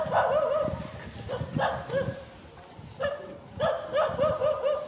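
Infant macaque giving a series of high, warbling whimpering cries in about five short bouts. These are the distress calls of a baby trying to nurse.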